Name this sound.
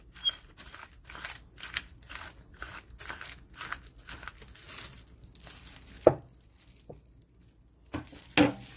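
pepper mill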